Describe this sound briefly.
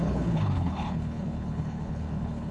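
Case TR310 compact track loader's 74 hp four-cylinder turbo diesel running steadily at high throttle as the machine drives on its tracks.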